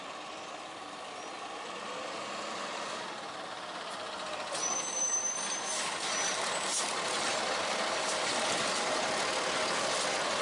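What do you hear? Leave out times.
Peterbilt 520 garbage truck with a Heil STARR side-loader body pulling up close by, its engine running loud and revving up and down.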